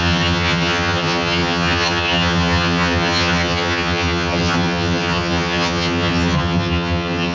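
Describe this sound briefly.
Hail falling steadily: a dense hiss of hailstones striking the roof ledge, plant pot and garden, pricked by many small sharp ticks of individual stones.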